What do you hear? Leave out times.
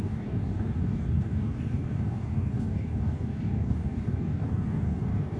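Airliner cabin noise at a window seat over the wing during descent: a steady low rumble of the engines and airflow, with faint engine tones slowly drifting lower in pitch.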